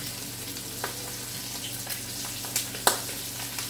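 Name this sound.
frying oil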